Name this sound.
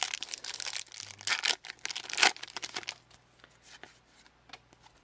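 card pack wrapper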